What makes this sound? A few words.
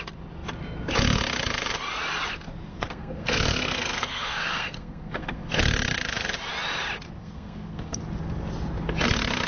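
power tool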